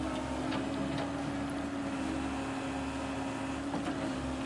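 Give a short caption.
Komatsu PC130F hydraulic excavator's diesel engine running steadily as the boom and bucket work.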